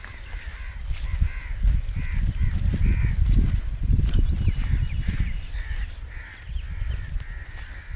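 Birds calling over and over in short, harsh calls, about two a second for most of the stretch, thinning out near the end, over a low rumble of wind on the microphone.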